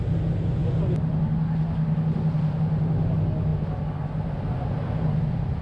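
Passenger ferry underway: the engine's steady low drone, with a rush of wind and churning water on the open deck.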